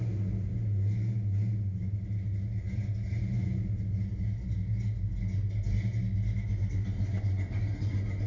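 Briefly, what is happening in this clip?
A 1967 Plymouth Barracuda Formula S's 383 big-block V8, fitted with a replacement camshaft, idling steadily.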